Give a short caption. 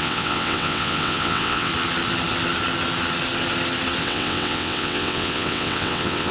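Bajaj Pulsar 200 NS single-cylinder engine running at high revs down a straight, held at a steady pitch over loud wind rush.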